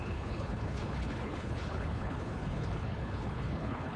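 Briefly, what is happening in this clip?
City street ambience: a steady low rumble of traffic, with a few short high chirps.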